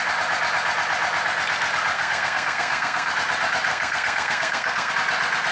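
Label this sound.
motorcycle engine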